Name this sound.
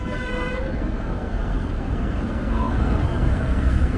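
car horn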